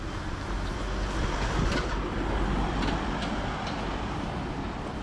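City street traffic: a steady low rumble of passing vehicles, swelling about two seconds in and then easing off.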